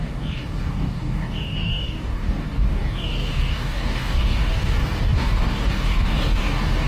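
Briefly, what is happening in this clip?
Steady low rumble with scattered short, high bird chirps.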